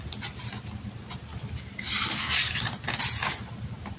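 Photo book pages being turned by hand, faint: a small tap, then two soft papery swishes about two and three seconds in.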